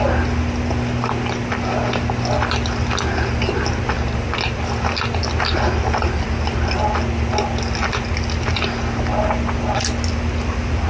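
Close-up chewing of a mouthful of donut with the mouth closed: sparse, faint, irregular mouth clicks and smacks over a faint steady hum.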